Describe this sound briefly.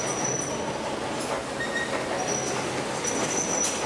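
Metro train running, a steady noise with a thin, high wheel squeal that comes and goes.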